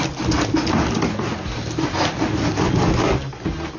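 Heavily taped cardboard shipping box being worked open: tape and cardboard scraping and crackling, with two louder knocks, about a second in and a little past three seconds.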